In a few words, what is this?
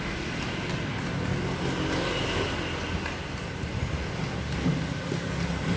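mortar and pestle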